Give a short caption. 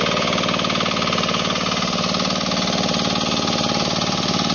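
Small single-cylinder engine of a float-type 'turtle' hand tractor running steadily at a constant speed, driving the tiller through flooded paddy mud.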